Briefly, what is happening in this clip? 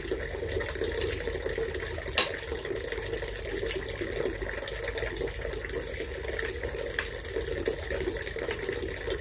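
Steady trickle of running water.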